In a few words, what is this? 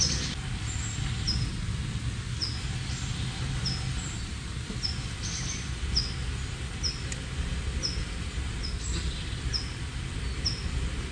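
bird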